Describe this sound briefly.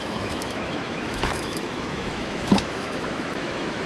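Steady rushing of a shallow river flowing over rocks.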